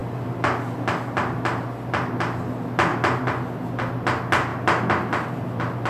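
Chalk writing on a chalkboard: a quick, irregular series of short taps and scrapes as each stroke of the letters is made, about three a second.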